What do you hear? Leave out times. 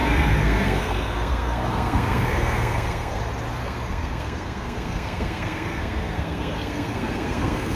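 City transit buses and road traffic going by.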